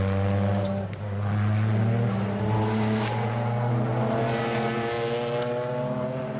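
GT race cars' engines at high revs as they pass on track, their pitch climbing as they accelerate, with a brief dip in the sound a little over half a second in.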